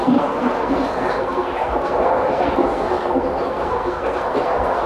Morasko, Polarna road - concrete trench
water flow recorded at an outlet of a big pipe. it's the first time i saw water coming out ot it. thought it was remains of an inactive grid. (sony d50)